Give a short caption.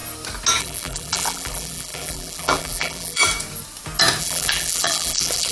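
A metal spoon and a wooden spatula scraping and clinking against a frying pan as fried fish patties are lifted out, with oil sizzling in the pan. There is a series of sharp scrapes.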